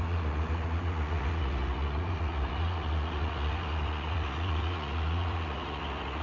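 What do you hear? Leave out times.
Ride-along road noise from a moving motorbike: a steady low rumble of engine and wind.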